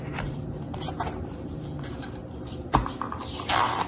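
Gloved hands handling a cardboard box and its paper card inserts: a few soft clicks and taps, a knock about two and a half seconds in, and a brief rustle of card near the end.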